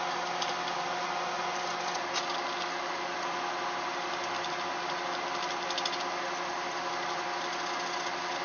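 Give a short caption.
Hand sanding on carved walnut.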